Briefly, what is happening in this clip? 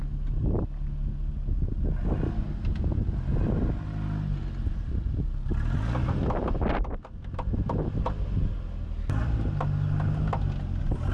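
Engine of a lifted 4x4 Toyota van pulling under load as it crawls over rock, its note rising and falling with the throttle. Knocks and clatters from the tyres and suspension on the rock come through it.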